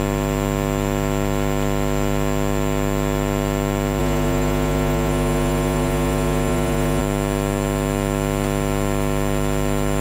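Steady electrical mains hum: an unchanging low buzz with a long run of overtones, typical of a ground loop or interference in the audio feed.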